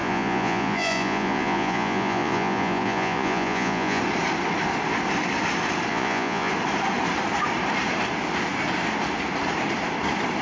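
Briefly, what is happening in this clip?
A 2M62 twin-section diesel locomotive, with two-stroke diesel engines, passes hauling a freight train.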